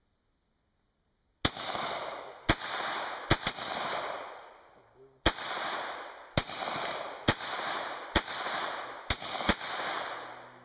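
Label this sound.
pistol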